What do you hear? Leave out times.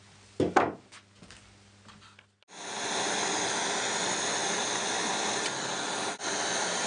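Handheld gas blowtorch burning with a steady hiss as it heats a thin spring-steel rod red-hot for bending.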